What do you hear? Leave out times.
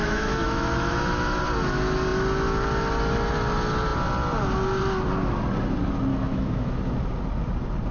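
Chevrolet SS's supercharged 6.2-litre V8 at full throttle, heard from inside the cabin.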